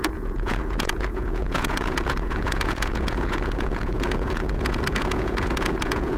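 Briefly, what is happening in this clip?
Wind and road rumble on a bicycle-mounted camera's microphone as the bicycle rolls along.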